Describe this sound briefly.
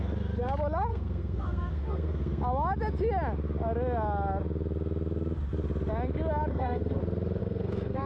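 Kawasaki Ninja ZX-10R inline-four sport bike engine running on the road.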